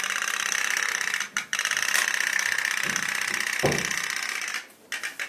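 Candle-heated pop-pop (putt-putt) toy boat's steam engine running with a rapid, steady rattling putter. The putter breaks off briefly twice, and there is a short low sound about three and a half seconds in.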